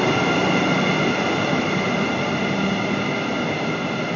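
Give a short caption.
KTM electric commuter train pulling out along the platform: its electric traction drive whines with steady high tones over the rumble of wheels on rail.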